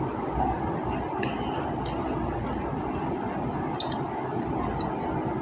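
Steady background hiss with faint eating sounds: fingers picking at fruit on a plate and chewing. There is a sharp click about four seconds in.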